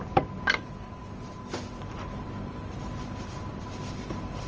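A few sharp knocks of a cleaver on a wooden chopping block in the first second, one more a second later, then a steady background hum with a faint constant tone.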